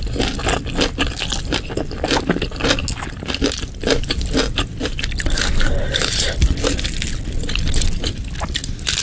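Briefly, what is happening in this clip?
Close-miked eating sounds: a person biting, chewing and crunching food, with many quick sharp clicks and scraping noises.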